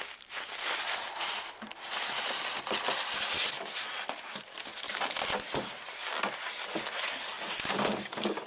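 Cardboard box and plastic packaging being handled and rummaged through: continuous rustling and crinkling with frequent small knocks and clicks.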